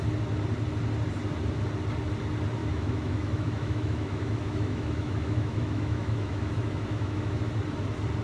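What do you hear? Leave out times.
Gas stove burner running under a covered wok of steaming fish: a steady low rumble and hiss of flame and boiling water, with a faint even hum.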